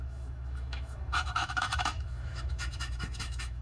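Handling noise from a telegraph straight key on a wooden base being turned over in the hands: light scratching and small clicks, busiest about a second in and again near the end, over a low steady hum.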